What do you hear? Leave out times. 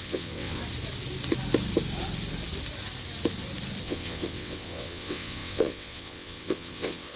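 Chopped onions, garlic and tomatoes sizzling in a metal pot while a slotted metal spatula stirs them, scraping and clicking against the pot in quick runs.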